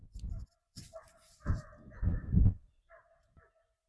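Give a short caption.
Wind gusting against the microphone in uneven bursts, with a few short animal calls in between.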